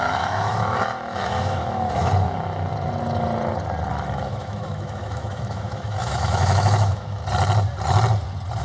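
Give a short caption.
A mud-bogging truck's engine revving hard again and again, its pitch climbing and falling with each blip of the throttle.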